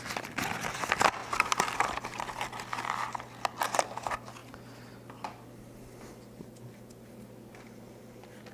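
Packaging crinkling and rustling in the hands, with many small clicks, for about five seconds. Then it goes quieter, leaving a low steady hum and an occasional light tap.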